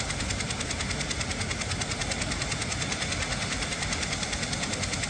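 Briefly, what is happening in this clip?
Military helicopter's turbine engines and main rotor running on the ground, the rotor beating fast and evenly.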